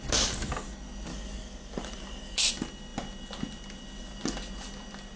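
A shrink-wrapped metal trading-card tin being handled and picked at by hand: two sharp clicks, about half a second and nearly two and a half seconds in, with light taps and ticks between.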